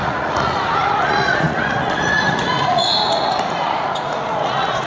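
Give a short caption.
Basketball bouncing on a hardwood gym court during play, amid crowd and bench voices.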